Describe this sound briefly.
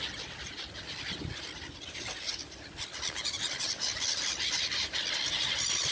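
A large flock of gulls calling all at once.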